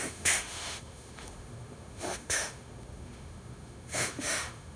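A person breathing heavily close to the microphone: three in-and-out breaths, about two seconds apart.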